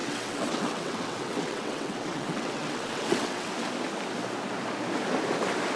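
Churning, rushing water of a fast canal current and boat wake, with wind on the microphone and a boat's outboard engines running underneath. There is one brief louder hit about halfway through.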